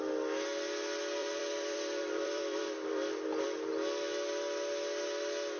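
Narrow-gauge steam locomotive whistle blowing one long, steady chord of several tones for about six and a half seconds, over a hiss of steam. Near the end the whistle cuts off and a louder, higher hiss of escaping steam carries on.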